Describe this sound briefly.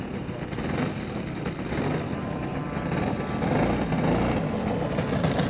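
Radio-controlled model airplane's engine running as the plane comes in on the runway, growing louder as it nears, with wind buffeting the microphone.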